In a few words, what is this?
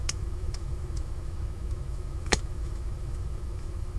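card pack wrapper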